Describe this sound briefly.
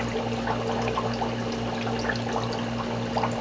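Steady bubbling and trickling of water in an open upflow algae scrubber, with a steady pump hum underneath. Small splashes and wet squelches come as hands pull clumps of algae out of the water.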